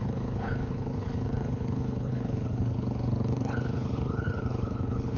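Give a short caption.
Wind buffeting the camera microphone and tyre noise on asphalt while a bicycle is ridden along a paved road, with a steady low hum throughout.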